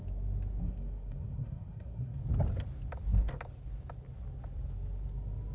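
Car running and moving off, a steady low rumble heard from inside the cabin, with scattered light ticks and two low thumps a little past halfway.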